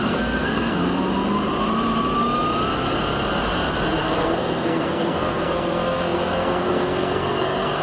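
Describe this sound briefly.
Dirt modified race car's V8 engine heard from inside the cockpit, running loud and steady on track, with its pitch rising as it accelerates on the straights.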